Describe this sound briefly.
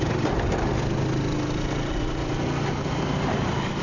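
Motorcycle engine of a passenger tricycle running steadily under way in traffic, heard from the sidecar, with a steady low drone and road noise.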